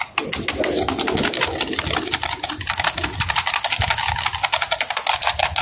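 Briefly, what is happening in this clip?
Wire whisk beating beer batter in a bowl.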